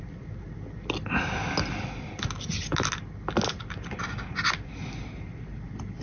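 Irregular small clicks, taps and short scrapes of a small screwdriver and hand tools working on a brass rebuildable tank atomizer deck. The tools are set down on a rubber build mat. The sharpest clicks come about one and a half to three and a half seconds in.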